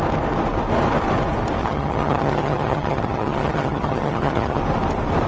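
Steady road and tyre noise of a moving car, heard from inside the cabin.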